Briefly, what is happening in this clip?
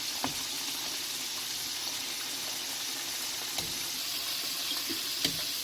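Flour-coated chicken pieces deep-frying in a pot of hot oil: a steady crackling sizzle with scattered small pops.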